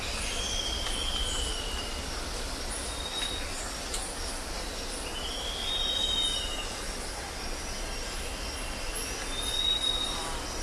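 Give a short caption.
Birds singing.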